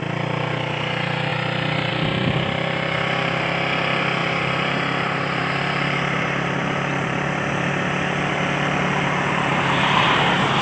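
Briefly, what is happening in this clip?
Motorcycle engine running steadily while riding along the road, heard from the pillion seat with wind noise on the microphone.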